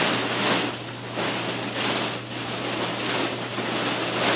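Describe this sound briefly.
Hollow plastic ball-pit balls clattering and rustling as a toddler wades and crawls through them: a dense, continuous patter with many sharp little clicks. A steady low hum runs underneath.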